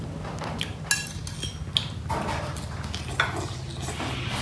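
Metal spoon clinking and scraping against a ceramic plate while eating, several sharp ringing clinks spread over the few seconds.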